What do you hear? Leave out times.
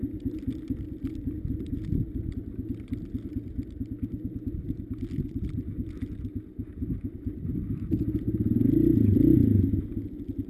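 Honda CRF150F dirt bike's single-cylinder four-stroke engine running at idle.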